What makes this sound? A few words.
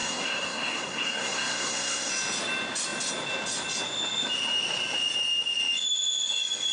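freight train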